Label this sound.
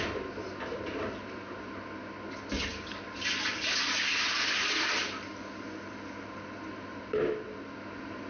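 water tap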